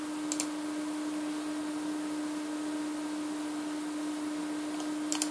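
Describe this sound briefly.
Scattered clicks from an ASUS Eee PC 900 netbook's touchpad button, some single and some in quick pairs or short runs, over a steady low hum.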